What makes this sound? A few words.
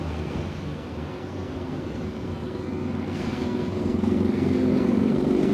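motor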